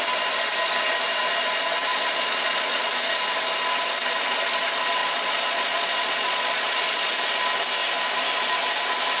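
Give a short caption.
A 1968 Kenmore top-loading washing machine agitating a load, its agitator churning clothes and wash water. The motor and drive make a steady mechanical whir with a constant tone.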